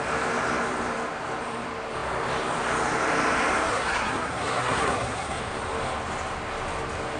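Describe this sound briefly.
Mitsubishi NexWay high-speed traction elevator travelling down the shaft, heard inside the car: a steady hum with rushing air noise.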